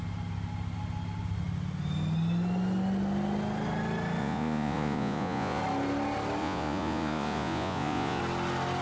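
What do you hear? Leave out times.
Audi RS4 with a swapped-in 6.2-litre Chevrolet LS V8 running on a chassis dyno. The revs rise and fall a couple of times, hold steadier for a while.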